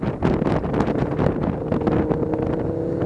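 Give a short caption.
Wind buffeting the microphone of a camera on a moving cruiser-style motorcycle, over the steady running of its engine at a constant cruising speed.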